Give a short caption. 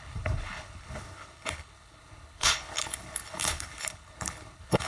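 Cardboard router box being torn open at its 'Open here' tab: a run of sharp snaps and crackles of card giving way.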